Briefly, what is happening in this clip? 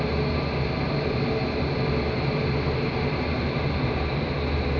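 Indoor vertical wind tunnel running, heard from inside the flight chamber: a loud, steady rush of air with a faint steady whine mixed in.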